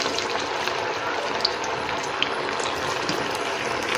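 Moong dal vadas deep-frying in hot oil over a low flame: a steady sizzle with scattered small pops and crackles.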